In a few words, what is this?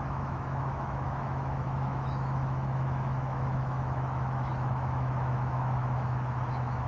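ambient noise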